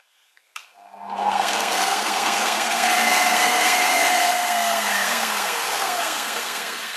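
An electric stand mixer starts with a click about half a second in, and its motor whirs steadily as the wire whisk beats eggs and powdered sugar. Near the end the motor's whine drops slightly in pitch and the sound fades.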